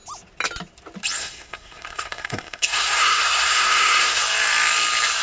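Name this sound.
hand mixer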